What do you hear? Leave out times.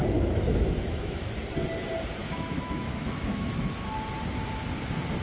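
A JR 205 electric commuter train pulling in and running past close by.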